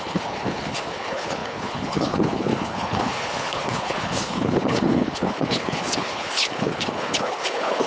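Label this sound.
wind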